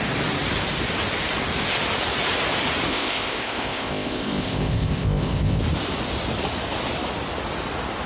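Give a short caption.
Pacific surf breaking and washing up a sandy beach in a steady, swelling and ebbing rush, with wind on the microphone.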